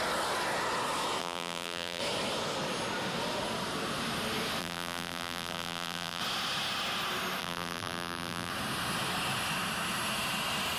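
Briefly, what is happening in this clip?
Model turbine (jet) engines of radio-controlled MD-11 airliner models running on the runway: a loud, steady rush with a thin high whine that glides up and down.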